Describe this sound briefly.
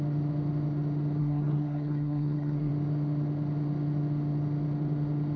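Steady hum of an electrical appliance: a strong low drone with an even hiss above it, unchanging throughout.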